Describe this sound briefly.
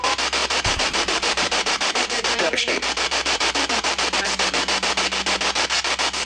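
Spirit box sweeping through radio frequencies.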